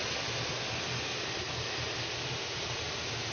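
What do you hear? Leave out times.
Ford E150 van's engine idling steadily.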